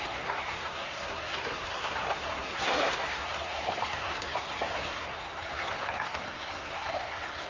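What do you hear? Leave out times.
Shallow river water running and trickling over stones and through branches, a steady flowing sound.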